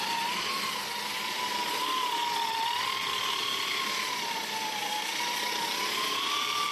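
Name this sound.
wall sander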